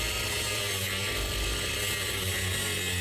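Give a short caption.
Milwaukee M18 Fuel brushless cordless angle grinder with a cut-off wheel, cutting through a steel brake push rod.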